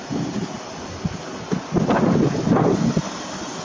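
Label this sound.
wind noise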